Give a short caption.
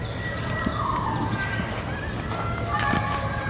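Mallard ducklings peeping: many short, high, falling notes in quick succession.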